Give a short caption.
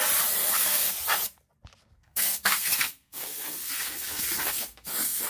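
Compressed-air blow gun hissing in repeated bursts, each switched on and off abruptly, blowing dust and loose rust off the wheel balancer's base.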